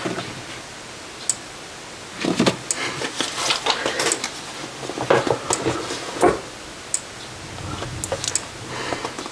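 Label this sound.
strobe light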